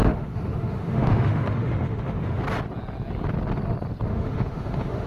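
Wind buffeting the microphone on a moving motorbike, over a steady low rumble of the ride along the road.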